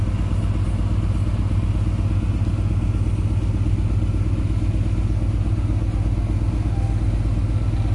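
Engine running steadily: a loud, low, even drone with a fast regular pulse.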